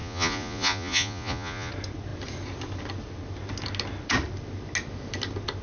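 Small pins and retaining nuts being fitted by hand into an RC excavator's quick-disconnect: scattered light clicks and taps as the parts are handled and pushed into place, the loudest about four seconds in.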